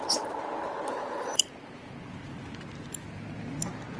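Electric bike hub motor whining steadily, then cutting off suddenly with a click about one and a half seconds in as the rider brakes to a stop. Small rattling clicks and a low rumble follow.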